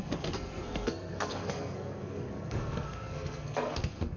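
Inline skate wheels rolling across the skatepark ramp with a steady rumble, broken by sharp clacks of skates striking hard surfaces. The densest cluster of clacks comes about four seconds in, as the skates hit the ledge.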